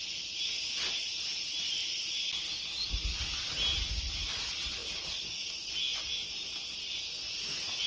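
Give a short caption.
Steady, faint chorus of insects droning in the forest, with scattered soft snaps, rustles and knocks as leafy branches are cut and laid down.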